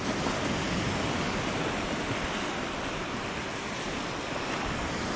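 Sea surf washing up a sandy beach: a steady rushing noise of small waves breaking at the shoreline.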